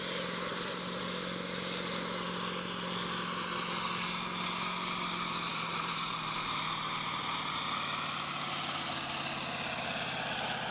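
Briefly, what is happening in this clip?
Kirovets K-700A tractor's turbocharged diesel engine running flat out under full load while it pulls a weight-transfer sled, its pitch sagging as the load builds.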